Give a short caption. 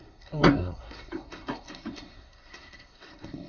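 Hand tool undoing the bolts of a car's engine undertray from underneath: irregular clicks and rattles of metal on the panel.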